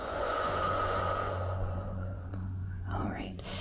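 A person's long, slow exhale after a deep breath, an airy out-breath of about two seconds that fades away, followed by a fainter breath about three seconds in.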